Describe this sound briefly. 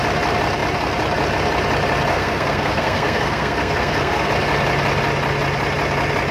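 Komatsu 705A motor grader's diesel engine running steadily at idle, belt-driving the freshly repaired AC compressor as it is charged with freon.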